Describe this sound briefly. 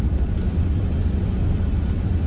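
Steady low rumble inside the cabin of an Airbus A380-861 on the ground, its Engine Alliance GP7200 engines and rolling gear heard through the fuselage.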